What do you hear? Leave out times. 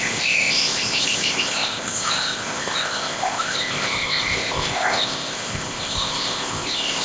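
Outdoor ambience with several small birds chirping and trilling on and off over a steady background hiss.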